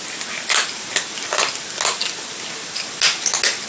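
Cats crunching dry kibble from a bowl: about seven sharp, separate crunches at irregular spacing, the loudest a little after three seconds in.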